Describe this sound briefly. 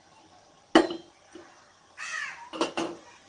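A metal utensil clinking and knocking against a steel pan as syrup-soaked jilapi are handled, with several sharp clinks.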